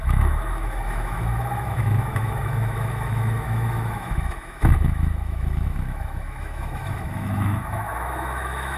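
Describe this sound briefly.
Yamaha F50 four-stroke, four-cylinder 50 hp outboard running at low speed.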